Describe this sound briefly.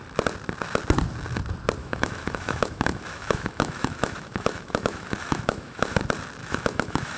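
Chinasky EP-1064 star-shaped ground fountain firework spraying sparks with continuous dense crackling.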